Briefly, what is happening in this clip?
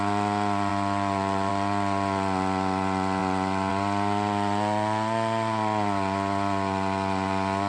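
A vintage (1990 or older) two-stroke chainsaw running at full throttle as it cuts through a squared timber, its engine note wavering under load.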